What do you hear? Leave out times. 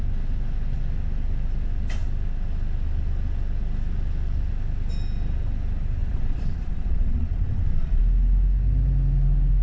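London double-decker bus on the move: a steady low engine and drivetrain hum whose pitch slowly rises and falls as the bus speeds up and slows, with occasional rattles and knocks.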